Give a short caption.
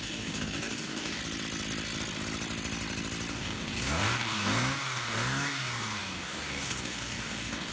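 Hitachi handheld brush cutter's small petrol engine running smoothly on test.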